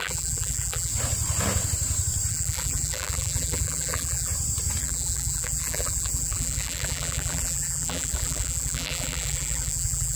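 A steady high-pitched insect drone with scattered rustles and light knocks, and one sharp click just under nine seconds in.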